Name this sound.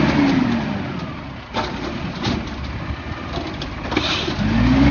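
garbage truck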